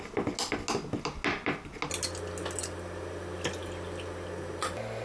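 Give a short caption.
A spoon stirring and clinking against a small glass jug in quick, sharp taps.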